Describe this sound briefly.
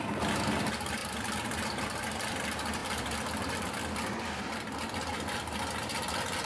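Drag cars' engines idling: one engine holds a steady idle.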